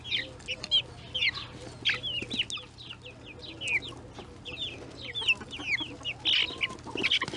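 A group of young chicks peeping constantly: many short, high chirps in quick succession, many of them sliding down in pitch, as they crowd round to be hand-fed bread.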